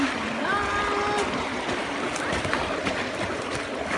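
Creek water running steadily, with scattered crackles of dry brush and twigs as someone walks through the flood debris. A short held voice sound comes about a second in.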